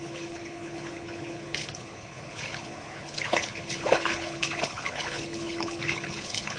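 Bare feet splashing through shallow muddy floodwater, a run of wading steps starting about halfway in, the loudest splash soon after; a faint steady hum runs underneath.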